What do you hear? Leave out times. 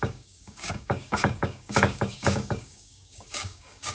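Chef's knife mincing dallae (wild chive) and garlic on a wooden cutting board, the blade knocking on the wood in quick, irregular strokes.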